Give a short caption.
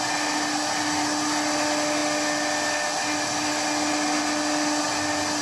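CNC router spindle running and routing grooves into an MDF sheet: a loud, steady machine whine over the noise of the cut, with a constant hum under it.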